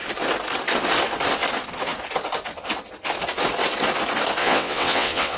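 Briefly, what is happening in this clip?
Plastic instant-ramen packet being crinkled and torn open by hand, a dense crackling rustle that comes and goes.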